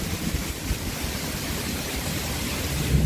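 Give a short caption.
Heavy rain pouring steadily.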